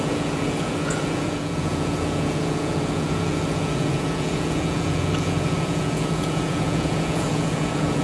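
Steady low mechanical hum, such as a fan or appliance running in the room, with a few faint light clicks.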